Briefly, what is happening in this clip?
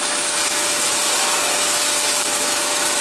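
Oil rig machinery running: a steady, dense mechanical noise with a faint hum held through it.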